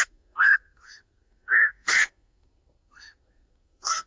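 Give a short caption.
Black-crowned night heron calls.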